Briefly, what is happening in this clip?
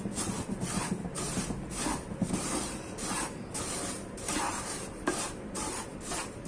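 Wooden spatula stirring semolina as it roasts with ghee in a pan.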